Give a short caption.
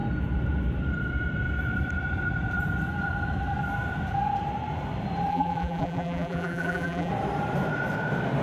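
TTC T1 subway train pulling out along the platform.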